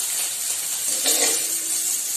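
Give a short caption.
Soya chunks sizzling in hot mustard oil in a steel kadai while a metal spoon scoops them out, scraping the pan and knocking against a glass bowl several times.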